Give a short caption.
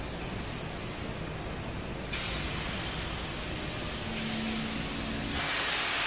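Foundry pouring machine and molding line running.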